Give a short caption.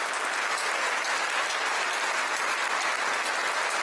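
Large audience applauding steadily and at length, a dense even clapping that holds its level throughout.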